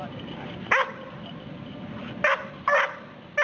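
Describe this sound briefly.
Belgian Shepherd (Tervueren) dog barking.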